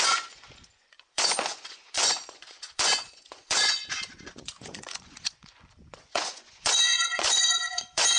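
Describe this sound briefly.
CZ Tactical Sport pistol firing a string of shots at steel plate targets, each shot answered by the plate's metallic ring.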